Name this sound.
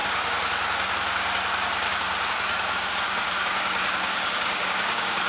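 motorcycle engine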